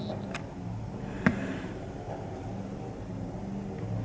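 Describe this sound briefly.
A steady low mechanical hum.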